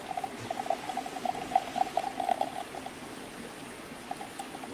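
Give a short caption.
Hot, pulpy rhododendron-flower juice pouring from a steel pot through a metal tea strainer into a mug, trickling and splattering in two stretches.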